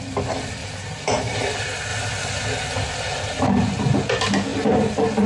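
Onion-tomato masala sizzling in a kadhai while a spoon scrapes and scoops it out. A sharp click comes about a second in, and a louder clank of the spoon near four seconds, followed by a few lighter clatters.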